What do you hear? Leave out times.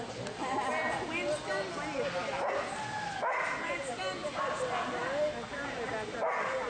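Dogs barking in an agility hall over a background of people talking.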